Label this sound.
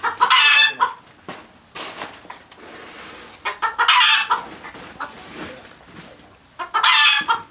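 rooster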